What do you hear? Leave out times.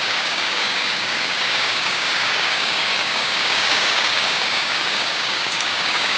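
Steady rain falling on the tent, an even hiss of drops, with a few light clinks and knocks of camping gear being handled.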